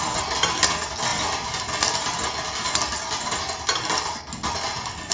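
Numbered draw balls rattling and clicking against each other and their container as they are handled: a dense, steady clatter with a few sharper clicks.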